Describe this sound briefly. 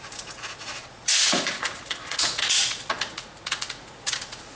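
A plastic water bottle, crushed by the vacuum, and the plastic bag around it crackling and crinkling as they are handled.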